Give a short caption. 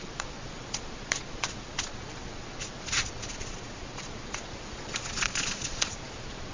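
Scattered short crinkles and rustles of a clear plastic bag of static grass handled in gloved hands while grass is pinched out and pressed down, heard over a steady background hiss.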